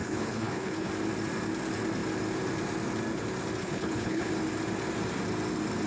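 Amphibious vehicle's engine running steadily as the vehicle cruises on the water, an even, unbroken engine hum.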